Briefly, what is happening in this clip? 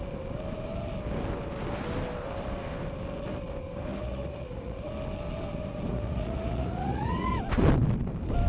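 Racing quadcopter's four brushless motors (Racerstar BR2306S 2700 kV, three-blade 5045 props) whining in flight, recorded onboard, the pitch wavering up and down with the throttle.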